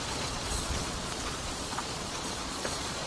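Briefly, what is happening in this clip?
Steady rain falling, with scattered sharp drips ticking over the even patter.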